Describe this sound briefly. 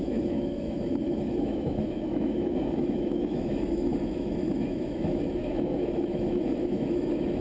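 Wellington suburban electric multiple unit running along the line, heard from its cab: a steady rumble of wheels and running gear.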